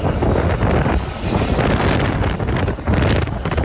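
Wind buffeting the microphone on a moving motorbike, over the rumble of the engine and road. The wind noise gusts up and down, loudest a little after three seconds in.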